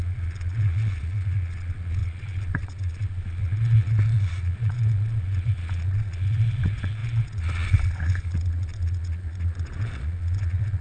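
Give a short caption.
Wind buffeting the microphone of a moving camera during a fast ski descent, a heavy, uneven low rumble.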